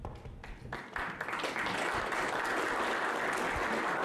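Audience applause: a few scattered claps that swell about a second in into steady clapping from the whole room.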